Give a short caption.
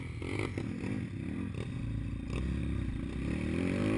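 Pitbike engine running as the bike rides along a dirt track.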